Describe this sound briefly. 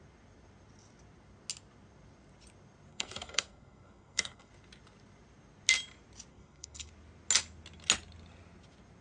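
Small metal parts of an Abu Garcia Ambassadeur 2500C baitcasting reel (gears, washers, side-plate pieces) clinking against each other and into stainless-steel parts cups as they are handled and set down. Scattered sharp clicks and clinks.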